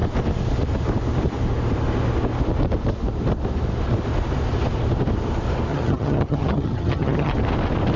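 Wind buffeting the microphone on a small aluminium boat under way, over the steady low drone of its 40 hp Yamaha outboard and water rushing along the hull.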